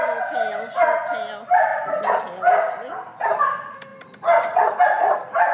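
Dogs barking in a shelter kennel block, about ten barks coming one or two a second.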